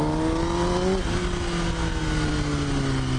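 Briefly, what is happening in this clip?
Kawasaki Ninja ZX-10R's inline-four engine through an Akrapovic full-system exhaust, pulling under throttle while riding.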